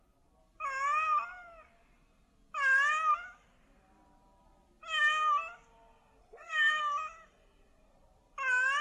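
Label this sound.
cat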